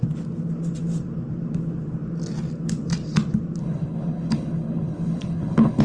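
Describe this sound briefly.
Handling noises from the plastic prop guards and frame of a GEPRC CineLog35 drone being worked on by hand.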